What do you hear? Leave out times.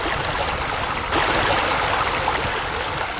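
Rushing, splashing water from pool water features.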